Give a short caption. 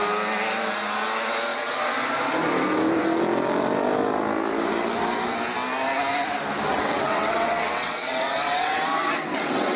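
Racing motorcycles passing one after another through a corner on a street circuit. The engines rev up and down with gear changes as the bikes accelerate out of the turn, the sound of several overlapping with no break.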